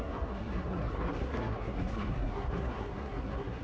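A train running on rails: a steady, even running noise with no distinct beat, much quieter than the narration around it.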